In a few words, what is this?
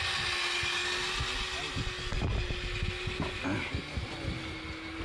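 fishing reel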